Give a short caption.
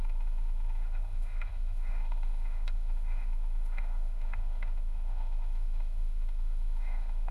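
Fishing boat's engine running steadily, a loud low drone.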